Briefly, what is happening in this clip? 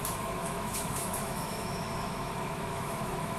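Steady machine hum with a few fixed tones over a low rumble, and a few faint clicks now and then.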